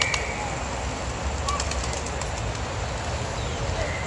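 Feral pigeons flocking on a paved plaza, with a quick run of wing flaps near the start, over a steady low rumble.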